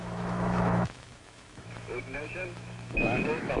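Apollo air-to-ground radio channel: a steady low hum with hiss and a faint, distant voice under it. A high steady tone comes in near the end.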